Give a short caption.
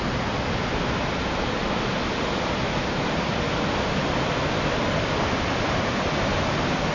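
Waterfall rushing as a steady noise.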